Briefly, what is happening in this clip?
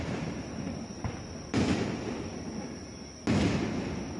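Aerial firework shells bursting.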